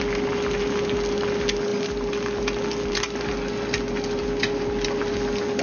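Eggs frying in olive oil in a nonstick pan, sizzling with a steady crackle of small pops, over a steady hum.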